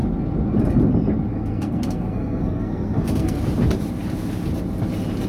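Inside a DB class 641 'Walfisch' diesel railcar running along: a steady rumble of the engine and wheels on the rails, with a few sharp clicks from the wheels over the track as it passes through the station tracks.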